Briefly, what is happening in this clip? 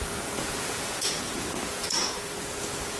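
Casino chips and dice being handled on a craps table layout, a handful of separate sharp clicks as chips are stacked and set down, over a faint steady hum.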